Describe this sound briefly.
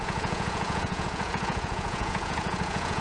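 1955 JAP Model O 34cc two-stroke engine running steadily at a fast, even beat while driving a small generator that lights two bulbs.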